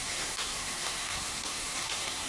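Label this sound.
keyboard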